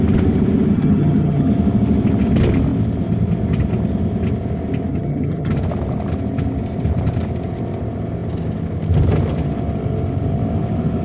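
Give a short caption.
Caterpillar C13 ACERT diesel of an MCI D4500CL coach heard from inside the bus, running steadily.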